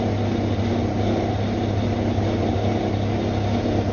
Table Fan
wind, machine, blow, fan, blowing, air